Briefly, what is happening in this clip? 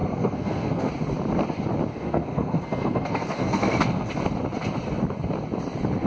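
Rushing running noise of an Indian Railways express's LHB coaches at speed, with wheel and rail clatter and wind buffeting the microphone at an open coach door.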